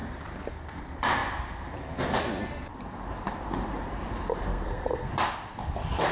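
Inline skate wheels rolling over granite paving, with several sharp clacks of skates landing and striking a stone ledge. Wind rumbles on the microphone in the middle.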